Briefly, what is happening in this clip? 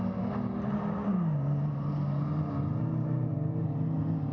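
Engines of GAZ race trucks running hard around a dirt autocross track, the engine note rising as they accelerate and dropping suddenly as they ease off or change gear, with stretches of steady running between.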